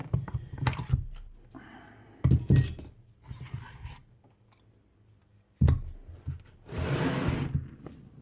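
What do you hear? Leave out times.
Hands scooping and wiping thick grease out of a magnetic drill's aluminium gear housing, with rustling, scraping and a few sharp knocks as metal parts are handled and set down on the bench.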